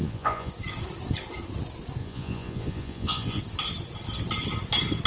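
A metal spoon scraping and clinking against a plate, gathering up the last of the food. Faint at first, then a run of sharp strokes about three a second through the second half.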